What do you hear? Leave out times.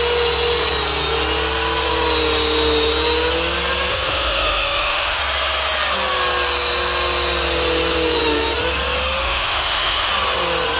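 Angle grinder fitted with a Manpa cutting attachment, running steadily and cutting into cedar.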